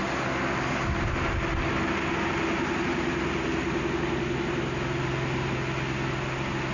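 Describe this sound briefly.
Steady low hum and hiss of a room.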